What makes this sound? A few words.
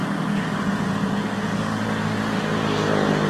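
vehicle engine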